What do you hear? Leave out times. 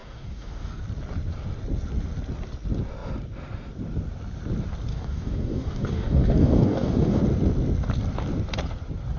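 Wind buffeting the microphone and tyre and frame noise from a Nukeproof Mega 275 enduro mountain bike riding fast down a dirt trail.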